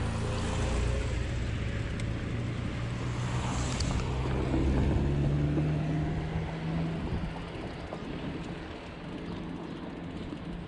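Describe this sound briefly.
Riding noise from a bicycle picked up by a chest-mounted camera: a steady rumble.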